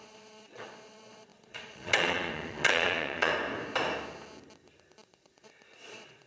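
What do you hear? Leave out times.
Steady electrical hum under a run of loud, irregular sounds from a lifter setting up and squatting a heavy barbell in a rack: hard breaths and effort noises, ending in a grunt and a sigh.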